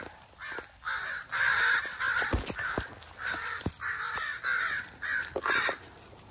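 Crows giving a rapid series of harsh caws, about two a second, the alarm calling of parent crows over their grounded fledgling as it is picked up. A few sharp knocks from the bird being handled come about two and a half seconds in.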